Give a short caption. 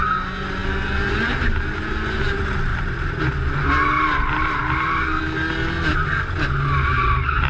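Race-prepared car driven hard on a tarmac track, heard from outside beside the rear wheel: the engine revs up and down through the gears while the tyres squeal in several long stretches through the corners, over a low wind rumble on the microphone.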